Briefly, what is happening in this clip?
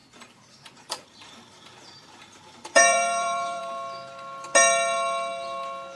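31-day Korean pendulum wall clock striking: a single ringing strike for the half hour.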